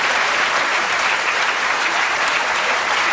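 A theatre audience applauding steadily, many hands clapping at once.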